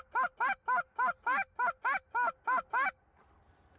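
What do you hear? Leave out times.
Acrylic Canada goose call blown close by, clucking and honking to a passing flock of white-fronted geese (specks). Each note breaks sharply in pitch; the notes come in groups of two or three.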